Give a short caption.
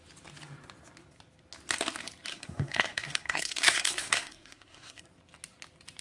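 Foil wrapper of a Pokémon trading card booster pack crinkling in several bursts as it is handled and torn open.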